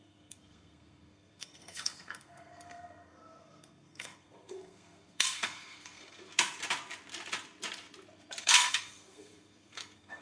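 Shards of a broken drinking glass clinking and scraping against each other and the tabletop as they are picked up by hand: a few faint knocks early, then a run of sharp clinks in the second half, the loudest near the end.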